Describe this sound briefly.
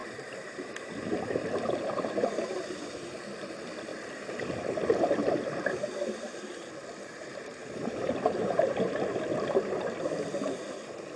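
Underwater recording of air bubbling from sea-walking dive helmets and breathing gear.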